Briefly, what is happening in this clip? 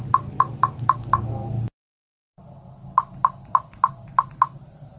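Samsung Galaxy phone keyboard keypress sounds.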